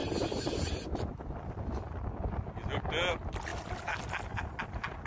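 Wind buffeting the microphone throughout, with a short voice-like sound about three seconds in and a quick run of about six sharp clicks shortly after.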